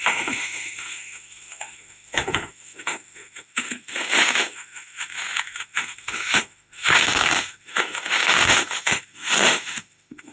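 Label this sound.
plastic wrap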